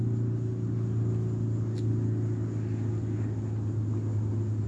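A steady low motor hum, even in pitch and level, with one faint short click about two seconds in.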